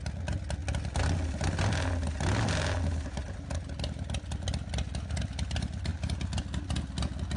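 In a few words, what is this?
motorcycle engine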